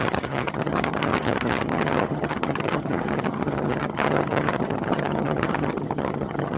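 Strong storm wind buffeting the microphone over the rush of breaking waves and spray along a sailing trimaran's hull, in gusts of up to 40 knots.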